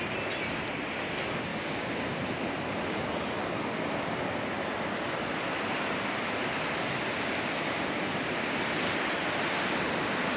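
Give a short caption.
Ocean surf breaking and washing up over the sand at the shoreline, a steady unbroken rush of water.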